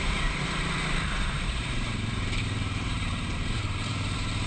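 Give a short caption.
Big adventure motorcycle's engine running while riding a dirt trail.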